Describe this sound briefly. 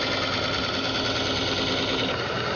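Bandsaw blade cutting through a ring of 4-inch PVC pipe.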